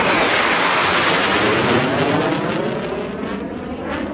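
F-16C Fighting Falcon jet flying past under power, a loud jet roar with a whooshing sweep that falls in pitch as it passes, loudest about two seconds in and easing off after.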